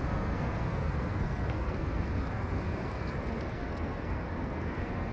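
Steady rush of fast-flowing river water, with wind rumbling on the microphone.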